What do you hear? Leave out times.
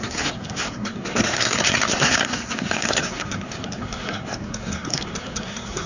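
Thin clear plastic bag of chicharon crinkling as a hand rummages in it.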